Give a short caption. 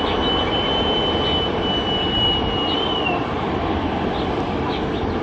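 Airbus A350's jet engines at idle as the airliner taxis.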